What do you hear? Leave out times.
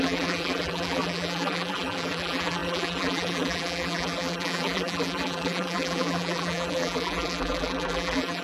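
High-pressure gas burner running full under a large aluminium steamer pot, a steady rushing noise.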